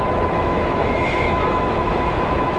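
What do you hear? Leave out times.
Elevated New York City subway train running on the steel viaduct, its wheels squealing.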